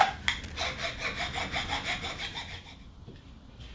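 Quick back-and-forth rubbing strokes of a marking tool on quilt fabric through a plastic template, about five strokes a second, stopping about three seconds in. Two sharp clicks come first as the template is set down.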